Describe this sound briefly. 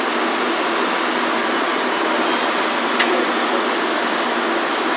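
A steel wire brush scrubbing slag off a fresh weld bead on a steel bar, over a steady rushing background noise.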